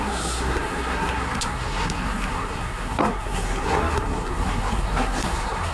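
Food and cutlery being handled on a plate while eating: one sharp knock about halfway through and a lighter one near the end, over a steady low hum.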